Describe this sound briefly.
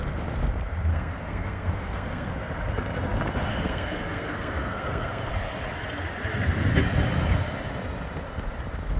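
Bombardier Flexity 2 tram running past close by on its rails.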